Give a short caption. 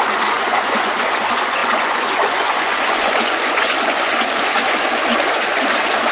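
Mountain river flowing.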